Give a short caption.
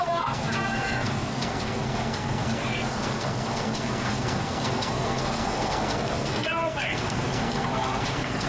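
Electrically driven grain mill's machinery running, with a steady low hum and a fast, rhythmic clatter: the 'beat' of the working mill.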